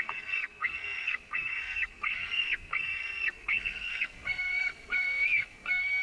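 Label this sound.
eagle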